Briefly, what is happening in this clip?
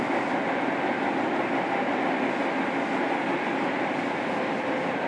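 Steady running noise heard inside a JR Kyushu 103-series electric motor car (MoHa 102-1506) on the move in a subway tunnel. Wheels rumble on the rails, with a faint hum from the MT55 traction motors.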